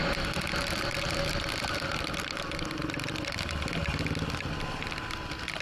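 Riding noise from an Ather 450X electric scooter on a wet road: steady wind and tyre hiss with a faint steady whine, peppered from about half a second in with many sharp ticks of raindrops striking the camera.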